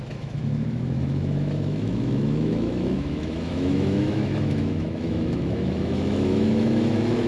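Kei mini truck's small engine, heard from inside the cab, pulling away and accelerating. Its pitch rises, drops back and rises again several times as it is shifted up through the gears.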